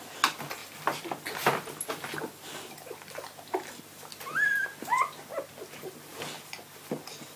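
Newborn Springer Spaniel puppies squeaking faintly, with two short rising squeaks about halfway through, over soft scratching and rustling as they crawl about.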